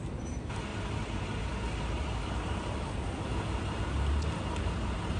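City street noise: a steady rumble of passing road traffic.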